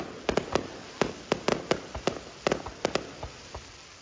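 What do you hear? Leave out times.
Fireworks display.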